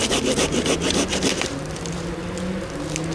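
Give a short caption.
Small hand saw cutting into a solid fallen pine branch.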